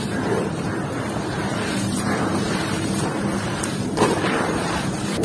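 Hands squeezing and crumbling wet, gritty red dirt in muddy water: a steady gritty crunching and squelching with wet sloshing, and a few sharper crunches about four seconds in and near the end.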